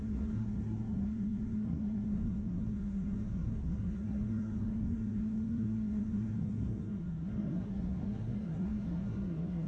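Jet airliner's engines at takeoff power, heard from inside the cabin during the takeoff roll and climb-out: a loud, steady drone with a low hum, its tone shifting slightly about seven seconds in. A few sharp, evenly spaced clicks start just before the end.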